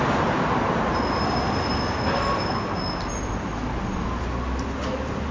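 Steady rumble of passing traffic heard inside a concrete underpass, with a few thin, brief high squeals in the middle and near the end.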